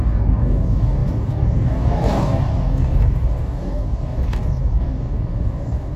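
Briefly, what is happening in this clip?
Low, steady rumble of a car driving along a city street: engine and tyre noise heard from inside the car.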